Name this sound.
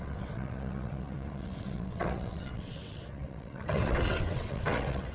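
garbage truck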